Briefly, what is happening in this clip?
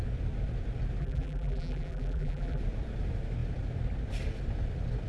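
Steady low rumble on board an underway, loaded crude tanker: the ship's machinery and wind buffeting the microphone together.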